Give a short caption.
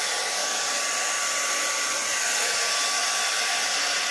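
Hand-held hair dryer running on a steady rush of air, with a thin steady whine from its motor. The sound swells and eases a little as the dryer is moved about.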